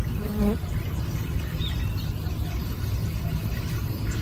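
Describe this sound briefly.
Hummingbird's wings humming as it hovers and feeds at a hanging feeder, with a few short high chirps.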